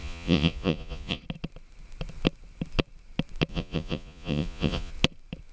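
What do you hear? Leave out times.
A run of irregular sharp clicks and knocks from fishing gear as a landing net is worked to land a small perch.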